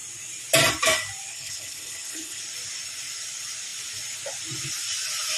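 Chopped onion, capsicum and tomato frying in oil in a steel kadai, a steady sizzling hiss that grows louder over the last couple of seconds. Two short knocks about half a second in.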